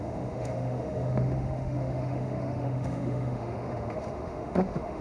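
Steady low engine hum, likely a motorboat out on the river, which drops away a little under four seconds in. A short sharp knock comes near the end.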